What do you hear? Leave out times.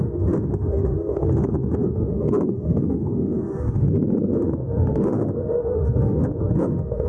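Underwater pool noise: a loud, constant rumble of churning water and bubbles from a swimmer's freestyle strokes and kicks, picked up by a submerged camera.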